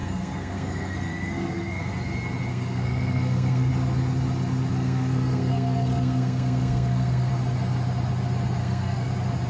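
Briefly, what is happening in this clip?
Miele Novotronic W925 front-loading washing machine in its wash phase, the empty drum turning in water, with a steady low motor hum.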